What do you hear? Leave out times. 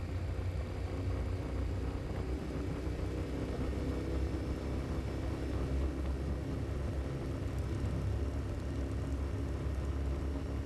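Motorcycle engine running at a steady cruising speed, with a strong low rumble and steady wind and road noise.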